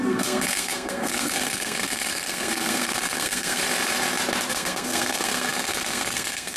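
Wire-feed (MIG) welder's arc crackling and sizzling steadily with irregular pops as a grille is welded to the body panel, starting about half a second in.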